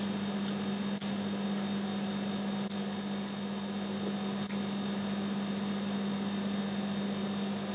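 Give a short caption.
Close-up mukbang eating sounds of sticky honey garlic chicken eaten by hand: wet chewing and lip smacks, with about eight sharp smacks or clicks scattered through. Under them runs a steady low hum.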